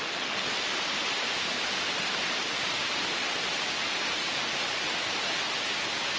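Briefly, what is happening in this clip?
Sigua Falls, a waterfall, rushing in a steady, constant roar of falling water.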